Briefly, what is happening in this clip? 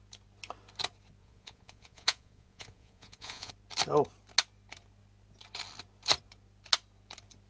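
Scattered sharp clicks and light handling noises from an Olympus 35 RD rangefinder camera being worked by hand.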